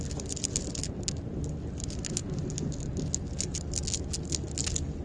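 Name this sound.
fishing net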